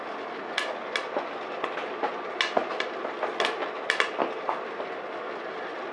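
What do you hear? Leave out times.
Coffee beans popping in first crack.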